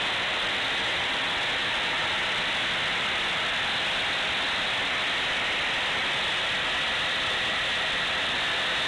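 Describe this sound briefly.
A group of Mamod toy steam engines running together under steam: a loud, steady hiss with no separate beats standing out.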